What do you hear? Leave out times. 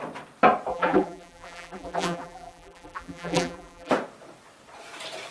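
A series of household knocks and clicks.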